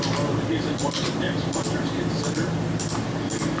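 Computer keyboard keystrokes and mouse clicks, scattered and irregular, over a low steady hum.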